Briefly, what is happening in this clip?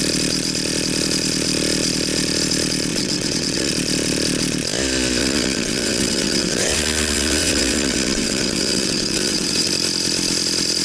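Stihl 051 AV two-stroke chainsaw, bar and chain removed, pull-started: a few sputters.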